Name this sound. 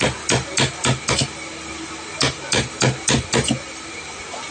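hammer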